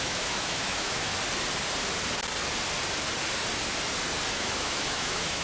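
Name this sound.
radio receiver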